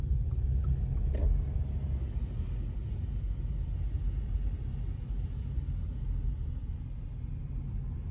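Car driving, heard from inside the cabin: a steady low rumble of engine and tyres on wet pavement.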